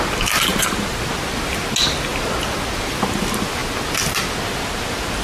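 Snow crab leg shells cracking and snapping as they are pulled apart by hand: a handful of short, sharp cracks, the loudest about one and a half seconds in and a quick pair near the end.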